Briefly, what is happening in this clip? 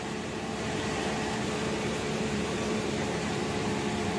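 Outboard motor running steadily at speed, a constant engine drone, over the rush of wind and churning wake water as the boat planes across the lake.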